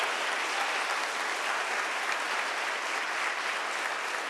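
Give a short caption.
Wedding congregation applauding.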